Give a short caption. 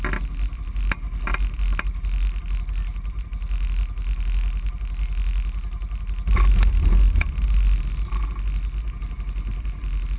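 ATV engines running.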